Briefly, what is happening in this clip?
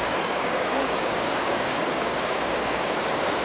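A steady, high-pitched chorus of summer insects, shifting in pitch at a couple of points, over the rush of a stream.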